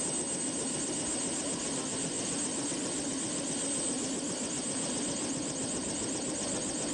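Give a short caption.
A helicopter's turbine engine and rotor running steadily on the ground, loud and unbroken, with a thin high whine throughout.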